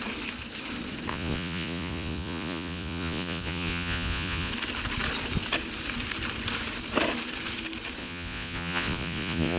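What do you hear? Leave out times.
Mountain bike rolling fast downhill on a dirt trail.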